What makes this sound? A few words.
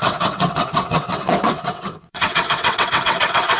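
coping saw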